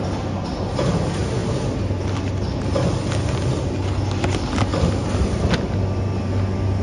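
Powder pouch-packing line running: a steady machine hum with irregular sharp clacks and rattles.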